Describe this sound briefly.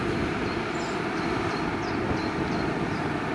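Scania P 360 fire truck's diesel engine running.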